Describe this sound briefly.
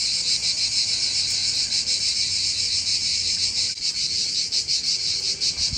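Insects shrilling in a steady, high-pitched chorus with a fine rapid pulse.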